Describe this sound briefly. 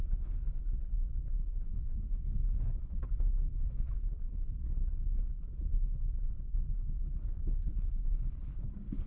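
Jeep Avenger 1.2 turbo petrol SUV on the move: a steady low rumble of tyres and engine, with scattered light knocks and rattles.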